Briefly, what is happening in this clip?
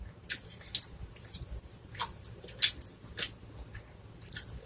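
Close-up chewing of a mouthful of pizza, closed-mouth.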